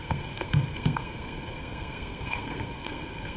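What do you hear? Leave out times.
A few scattered light clicks and taps of small objects being handled by hand.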